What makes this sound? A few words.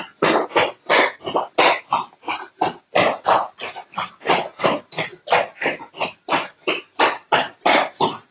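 footsteps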